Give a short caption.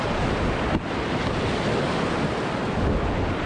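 Whitewater rapids of a rocky river, a loud steady rush of water heard from a kayak running through them, with some wind on the microphone.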